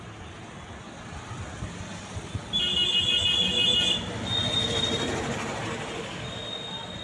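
A vehicle going by, swelling and then fading. A shrill, high-pitched tone lasts about a second and a half from about two and a half seconds in, and two shorter shrill tones follow.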